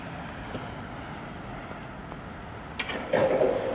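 Steady faint outdoor hiss; about three seconds in, a couple of sharp clacks as a skateboard comes down onto concrete, then the steady rumble of its wheels rolling.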